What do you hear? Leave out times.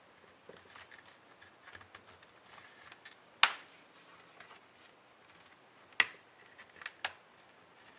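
Plastic casing of a Lenovo ThinkPad E550's display lid being handled and pried apart by hand: scattered clicks and snaps of plastic clips and panels, in clusters with quiet gaps between.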